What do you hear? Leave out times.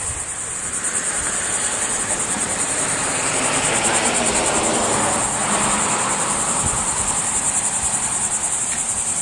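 Insects buzzing in a steady, high-pitched, unbroken drone.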